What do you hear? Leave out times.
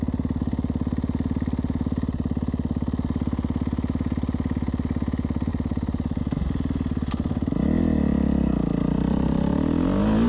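Kawasaki KX450F motocross bike's single-cylinder four-stroke engine running at a steady pitch.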